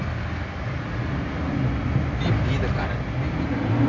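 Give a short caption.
A vehicle engine running with a steady low rumble, with faint voices mixed in.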